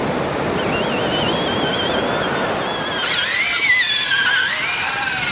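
Electric motor and gears of a toy remote-control monster truck whining high, the pitch wavering and gliding up and down as it is throttled over wet sand, over the steady hiss of surf.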